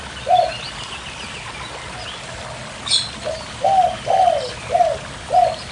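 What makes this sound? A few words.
dove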